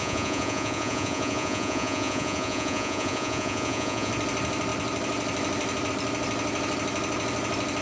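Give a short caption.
A machine running at a steady, unchanging drone made of several held tones.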